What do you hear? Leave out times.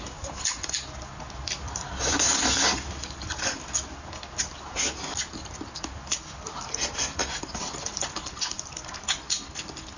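Close-miked chewing of soft, saucy rice rolls: a steady run of wet mouth smacks and small clicks.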